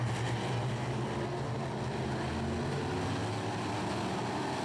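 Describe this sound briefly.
A pack of dirt-track stock car engines running together as the cars circle the oval, a loud steady drone whose pitch wavers as the cars pass.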